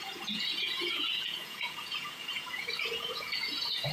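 Tofu cubes and tofu puffs frying in oil in a wok: a faint, irregular sizzle and crackle.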